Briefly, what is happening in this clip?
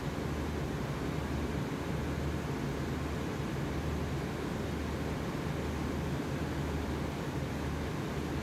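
Diesel-hauled passenger train standing at the platform, running steadily.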